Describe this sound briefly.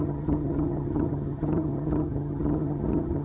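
Motorstar Z200 200cc motorcycle engine running steadily while parked, its exhaust note through twin chrome pipes sounding crisp.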